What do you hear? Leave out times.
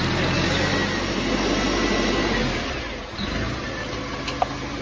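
Farmall Cub's small four-cylinder engine idling steadily with the fuel shut off at the sediment bowl, running the carburetor dry before winter storage.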